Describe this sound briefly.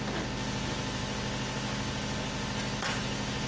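Steel shovel blade striking and scraping into sandy, stony ground.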